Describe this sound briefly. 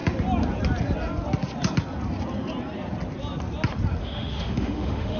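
Players and spectators shouting and talking around an outdoor volleyball game, with sharp slaps and thuds of the ball being hit throughout.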